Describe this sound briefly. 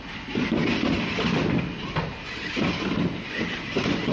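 Remote control car driving in fits and starts over a painting surface. Its small electric motor whirs in spurts, with irregular knocks and scrapes from the car.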